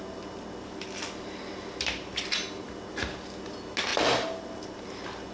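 Kitchen knife cutting a peach on a plastic cutting board: a few scattered knocks of the blade against the board, the loudest about three and a half seconds in, followed by a brief ring.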